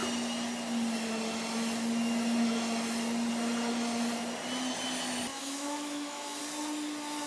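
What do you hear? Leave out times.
Electric random orbital sander sanding a wooden tabletop, with a Festool dust extractor drawing dust through its hose.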